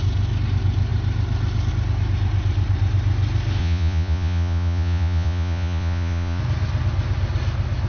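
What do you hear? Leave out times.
Diesel locomotive engines running with a deep steady drone and rumble.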